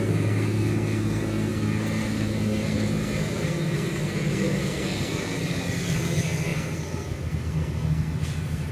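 Truck engine running steadily at low road speed, heard from inside the cab, with an even hiss of tyres on the wet street.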